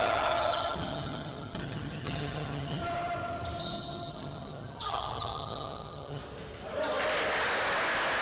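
Basketball play in a large gym: the ball bouncing on the court floor, sneakers squeaking and players' voices calling out, echoing in the hall.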